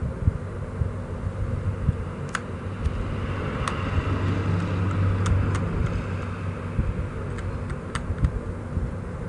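Pressure flaking the edge of a knapped stone knife: a hand-held pressure flaker pushed against the blade, with sharp clicks as small flakes snap off, about six of them, and some scraping of the tool on the stone in between.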